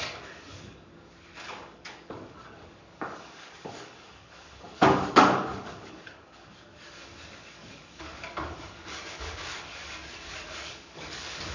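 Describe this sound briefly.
Hand sanding of a painted wall and door trim with a sanding block.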